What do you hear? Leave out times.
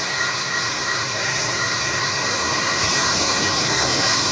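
Union Pacific diesel locomotives leading an intermodal freight train, approaching and passing.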